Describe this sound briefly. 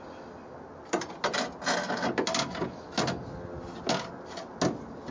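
Metal clunks, knocks and rattles of a Morris Marina pedal box being handled and set into its welded mounting bracket.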